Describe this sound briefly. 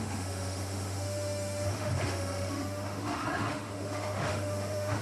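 Komatsu PC210 crawler excavator's diesel engine running steadily under load, with a constant high whine over the low engine hum.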